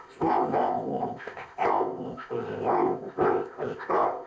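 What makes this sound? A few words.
dog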